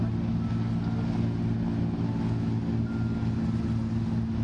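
Lobster boat engine running, a steady low drone at an unchanging pitch.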